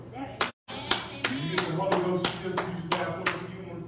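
Hands clapping in a steady rhythm, about three claps a second for some three seconds, over a man's voice. The sound cuts out completely for a moment just before the clapping starts.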